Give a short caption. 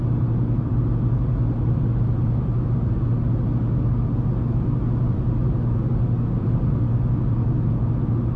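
Fiat Strada's 1.4 four-cylinder engine and tyre noise heard from inside the cabin while cruising on the highway: a steady low drone.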